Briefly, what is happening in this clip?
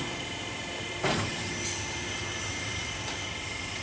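HVAC duct production machinery running with a steady hum and a humming tone that comes and goes. About nine sharp metal clanks are spread irregularly through it as galvanized steel sheet is fed and bent on the forming and folding machines.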